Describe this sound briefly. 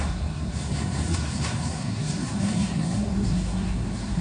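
Steady low hum of an RO water plant's pump motor running.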